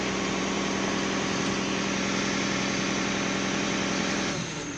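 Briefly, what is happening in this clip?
Garbage truck's diesel engine running, heard first with much outside noise.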